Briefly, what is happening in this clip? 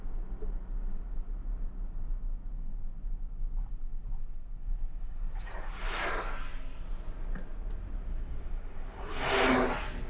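Steady low rumble of road and engine noise inside a moving taxi's cabin.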